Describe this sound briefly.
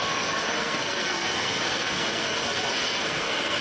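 Steady, even background din of a large, busy exhibition hall.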